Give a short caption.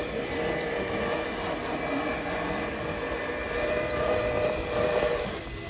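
Cross RC AT6 6x6 rock crawler's electric motor and gear train whining steadily as it crawls over rocks.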